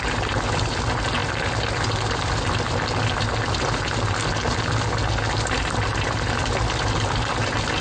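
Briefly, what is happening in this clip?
Pork-belly kimchi stew simmering in a yellow aluminium pot, a steady dense crackle and pop of bubbles breaking on the broth. A low steady hum sits underneath.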